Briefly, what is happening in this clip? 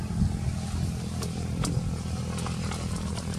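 Steady low drone of an engine running.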